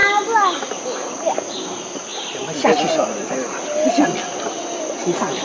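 Murmured voices of onlookers, with a few crisp crunches from a giant panda biting and chewing a bamboo shoot, over a steady high insect drone.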